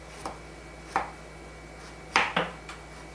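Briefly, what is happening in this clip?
Kitchen knife slicing shiitake mushrooms on a wooden cutting board: about a dozen separate knocks of the blade on the board, unevenly spaced, over a faint steady hum.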